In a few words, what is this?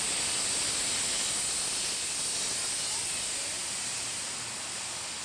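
steam locomotive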